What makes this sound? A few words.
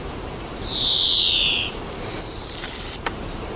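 owl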